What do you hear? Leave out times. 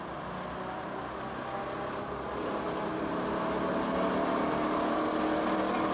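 ZiU-683B articulated trolleybus driving past close by: the whine of its electric traction motor rises in pitch as it speeds up, over tyre and road noise.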